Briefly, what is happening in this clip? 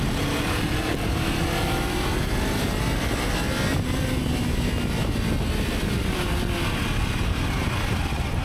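Sport motorcycle engine accelerating through the gears, its pitch rising in repeated sweeps over a steady rush of wind and road noise.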